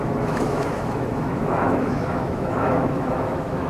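Steady low outdoor rumble, swelling twice about two and three seconds in.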